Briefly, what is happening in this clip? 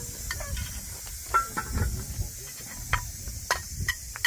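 Tableware clinking: scattered clicks and knocks.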